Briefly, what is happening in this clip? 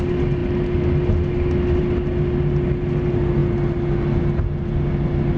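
Scania coach running steadily at road speed, its engine and road noise heard from inside the cabin near the rear.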